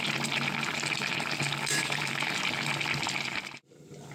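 A pot of fish, bottle gourd and potato curry boiling on the stove, a steady bubbling, with one sharp clink near the middle. The bubbling cuts off abruptly near the end, leaving only a faint background.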